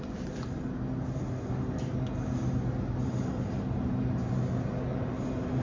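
Railway station ambience: a steady low drone from idling trains at the platforms, with a few faint clicks.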